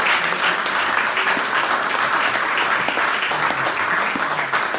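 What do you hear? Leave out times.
Audience applauding.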